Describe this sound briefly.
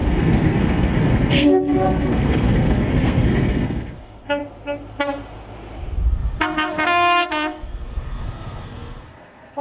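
Diesel train horns in a string of short clips. First, the loud rumble of a train running through a tunnel, broken by several brief horn blasts.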